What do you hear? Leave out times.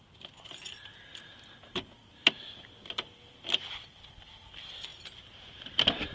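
Light jingling and scattered sharp clicks of handling and walking.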